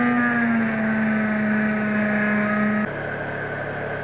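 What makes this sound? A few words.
power drill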